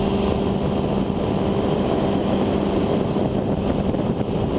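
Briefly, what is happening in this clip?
North Wing Maverick 2 ultralight trike's engine and pusher propeller droning steadily in flight, holding an even pitch throughout.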